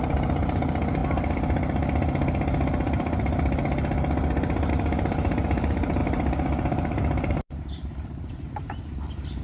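A small engine running steadily with a fast, even beat. It cuts off suddenly about three-quarters of the way through, leaving a quieter background with a few light clicks.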